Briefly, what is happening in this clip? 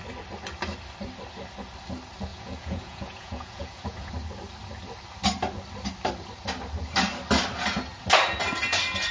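Corn-flour tortilla chips deep-frying in hot oil, a steady sizzle and bubbling.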